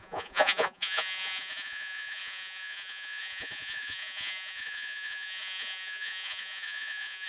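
Angle grinder with a flap disc grinding a steel dagger blade clamped in a vise, polishing down a fresh weld. After a few knocks, it switches on about half a second in and runs steadily, its whine dipping and rising a little as it is pressed against the steel.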